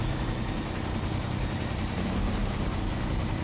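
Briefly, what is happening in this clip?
Loud, unbroken noise of wood-processing machinery: a chainsaw cutting a log and a tracked wood chipper's four-cylinder Kubota diesel running while it chips wood.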